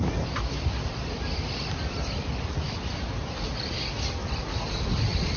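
Outdoor park ambience: faint birds chirping over a steady low rumble, with a dull knock about a third of half a second in and a sharp click near the end.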